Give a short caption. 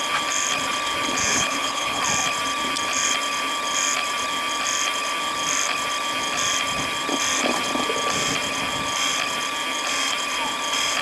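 Prusa Mini+ 3D printer running.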